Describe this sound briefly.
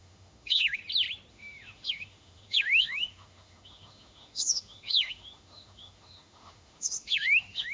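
Songbirds chirping.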